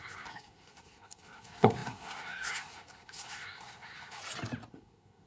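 Young kitten mewing several times in short, high cries that rise and fall in pitch, with a single sharp knock about one and a half seconds in.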